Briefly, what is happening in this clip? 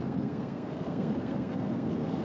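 Steady rumble of tyre and wind noise from a vehicle driving at speed, with no other sound standing out.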